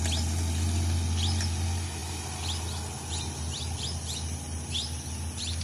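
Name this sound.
car engine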